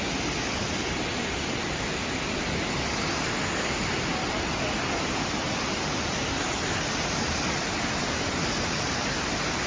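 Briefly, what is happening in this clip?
Steady rushing of a small waterfall cascading over rocks.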